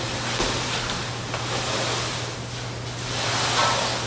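Canvas drop cloth being pulled and spread across a hardwood floor: soft rustling and sliding of the fabric, over a low steady hum.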